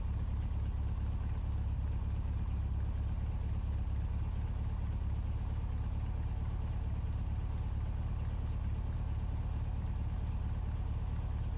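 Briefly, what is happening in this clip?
A vehicle engine running steadily, a constant low rumble with a thin high whine above it that does not change throughout.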